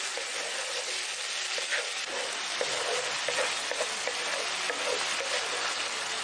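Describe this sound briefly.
Onion paste and freshly added ginger-garlic juice sizzling in hot oil in a black kadai.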